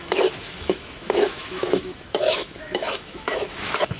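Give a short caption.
Eggs frying in oil in an aluminium pan with a steady sizzle.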